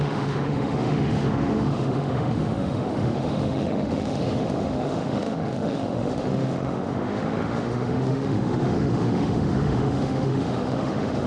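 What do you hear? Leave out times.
250 cc kayak-class racing kart engines buzzing at high revs, their pitch rising and falling as the karts race.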